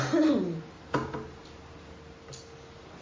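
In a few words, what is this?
cough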